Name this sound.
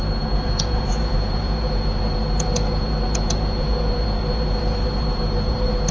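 computer mouse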